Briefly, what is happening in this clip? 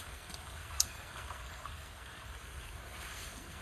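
A few sharp knocks.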